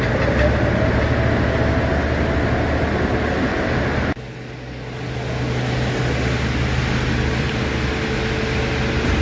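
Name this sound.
machine hum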